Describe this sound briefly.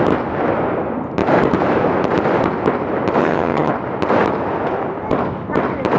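A 100-shot firework cake firing shot after shot without pause: rapid, overlapping launches and aerial bursts with dense crackling.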